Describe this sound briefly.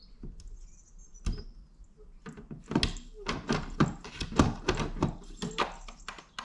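Plastic flap of a SureFlap Connect microchip cat flap rattling and clicking in its frame as a cat hooks the latch with a paw and claws the locked door open. A few scattered clicks come first.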